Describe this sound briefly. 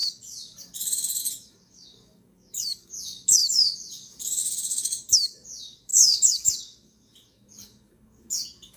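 White-eye (pleci) calling, offered as a female's call to rouse males.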